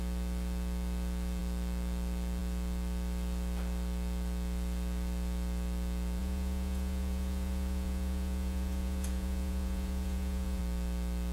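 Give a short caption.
Steady electrical mains hum with a hiss beneath it, from the audio system.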